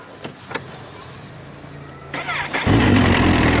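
Kawasaki Ninja H2 SX SE's supercharged inline-four being started: two faint clicks, then the starter cranks briefly with a rising whine. The engine catches about three seconds in and runs at a steady idle.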